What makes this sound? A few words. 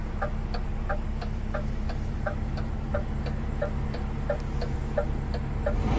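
truck engine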